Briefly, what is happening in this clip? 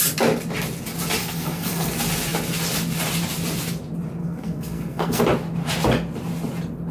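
Handling noises from unpacking a small cardboard box of camera quick-release parts: scattered knocks and clicks as the box is opened and handled and small metal pieces are set down on a tabletop.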